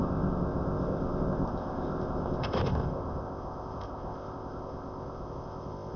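Steady road and engine noise of a car driving on a highway, heard through a dash cam inside the car. About two and a half seconds in there is a single short, loud thump.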